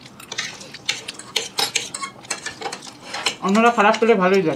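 Forks clicking and scraping against plates while noodles are eaten, a string of sharp clicks, with a short stretch of a person's voice about three and a half seconds in.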